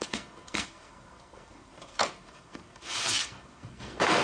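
Trading-card packaging being handled: a few light clicks and taps, then two short scraping rustles about three and four seconds in, the second the loudest, as the jumbo card is got out of the collection box.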